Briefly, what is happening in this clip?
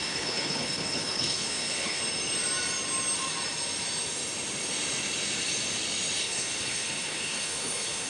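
Freight train rolling past, its steel wheels squealing on the rails: many high squeals shift and overlap over a steady rumble.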